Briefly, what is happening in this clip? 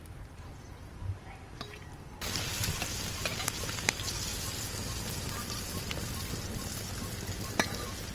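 Marinated quail deep-frying in hot oil in an iron kadai: a steady sizzle with scattered pops.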